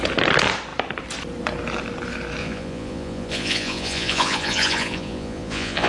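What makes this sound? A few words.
water pouring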